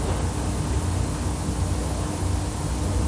Room night ambience quiet
My room recorded in the night.
Sennheiser MKH 8060, Zoom F4.
Mono
room, ambience